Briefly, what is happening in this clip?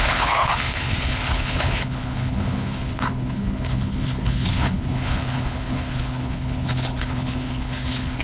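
Thin crepe batter sizzling in a hot non-stick frying pan, with a spatula scraping and clicking against the pan.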